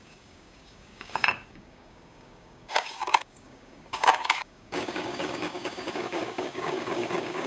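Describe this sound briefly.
Metal clanks and clatters of a hinged cast-metal Mickey-shaped pancake iron being opened, closed and handled on a gas hob.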